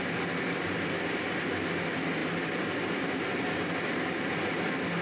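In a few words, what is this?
jet aircraft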